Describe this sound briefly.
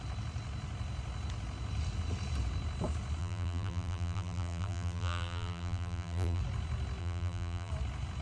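Mud truck's engine idling steadily with a deep, even rumble, and faint voices.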